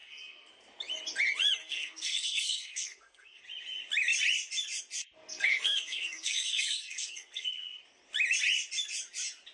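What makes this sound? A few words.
cockatiel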